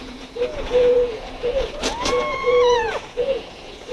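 A cat gives one long meow about two seconds in, rising, holding and falling away. Behind it a pigeon coos repeatedly.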